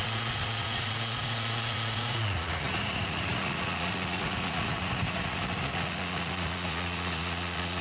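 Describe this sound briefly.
Stock 2024 Triumph Street Triple 765R's inline-three engine and exhaust running steadily at cruising speed, with wind noise on the microphone.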